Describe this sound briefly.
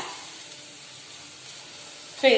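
Chopped onions sizzling in hot melted butter in a stainless steel kadai.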